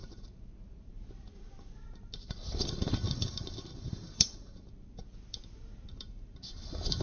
Rolling Globe
globe, house